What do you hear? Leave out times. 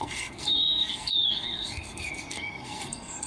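Songbirds chirping and singing, with knife clicks and knocks on a wooden chopping board as meat is sliced.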